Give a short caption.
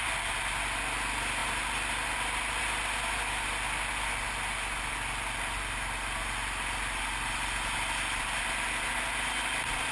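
Yamaha TT600RE's single-cylinder four-stroke engine running as the motorcycle rides along at a fairly steady pace, its pitch drifting gently up and down under a steady rush of wind noise.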